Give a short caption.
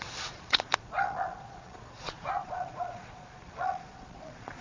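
A dog barking.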